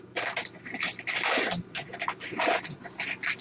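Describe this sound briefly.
Foil wrapper of an Upper Deck trading-card pack crinkling and tearing as it is opened by hand and the cards are pulled out.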